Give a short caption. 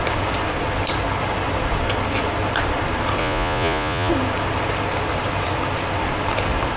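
Close-miked eating with the hands: irregular sharp clicks and smacks from chewing and from fingers at the mouth and in the food, over a steady low hum.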